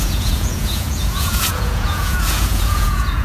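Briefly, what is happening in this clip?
Wild birds chirping again and again in the background over a steady low rumble, with a few brief rustles of the sleeping bag's nylon shell being handled.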